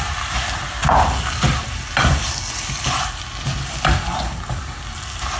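Wooden spatula stirring masala-coated chicken pieces in a nonstick pot while they sizzle in the oil, the spatula knocking against the pot three times, loudest about a second in.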